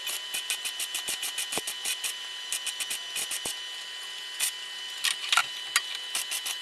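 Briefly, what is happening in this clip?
MIG welder welding thin steel door-frame metal.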